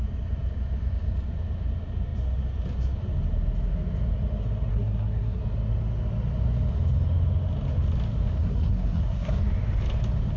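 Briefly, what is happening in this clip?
Inside a MAN Lion's City A39 double-decker city bus under way: a steady, loud low rumble of engine and road noise, with a few faint knocks and rattles.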